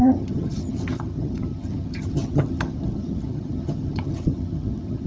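A Cavadoodle puppy playing with a plush toy on a fleece dog bed: faint scattered scratching and tapping, with one sharper knock about two and a half seconds in. A short puppy growl ends just as it begins.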